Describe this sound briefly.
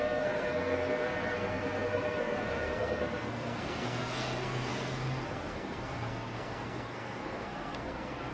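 A train running past: a steady rumble.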